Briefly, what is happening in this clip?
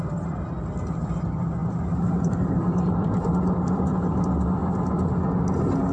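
Steady road and engine noise heard from inside a moving car's cabin: a low, even drone with no breaks.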